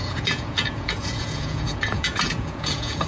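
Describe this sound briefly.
Scattered light metal clicks and clinks of a hand tool and small screws being handled on a workbench while screws are taken out of a chainsaw, over a low steady hum.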